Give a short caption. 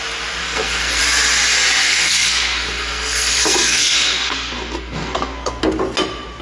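Metal clicks and knocks of hand tools on a Caterpillar 3406B diesel's injection pump front cover as it is worked loose from its stuck gasket.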